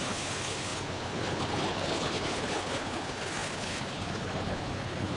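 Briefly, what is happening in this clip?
Steady wind noise on the microphone over choppy water, with a powerboat's engine running low underneath as the boat passes.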